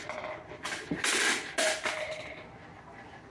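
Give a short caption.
A few sharp knocks and clatters of toys being handled and dropped on a hard floor.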